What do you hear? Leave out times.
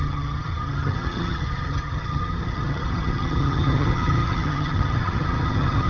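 Motorcycle engine running under way in traffic, with the rush of riding, its pitch wavering as the revs change.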